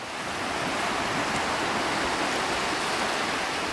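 A steady rushing noise like surf or running water, swelling in over about the first second.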